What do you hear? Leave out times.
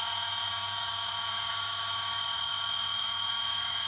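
Oil friction-test rig running under a 1 kg load: an electric motor turns a steel shaft against a metal test sample, the contact lubricated with engine oil. It makes a loud, unbroken high-pitched whine of metal rubbing on metal over a low motor hum.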